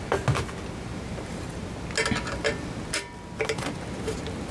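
Irregular light metallic clicks and clinks as an ice shaver's steel blade is worked loose from its steel blade holder with a screwdriver, some briefly ringing. The sharpest click comes a little past halfway.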